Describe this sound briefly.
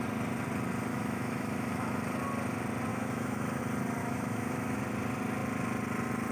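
A small engine running steadily at a constant speed, a continuous even hum with no revving.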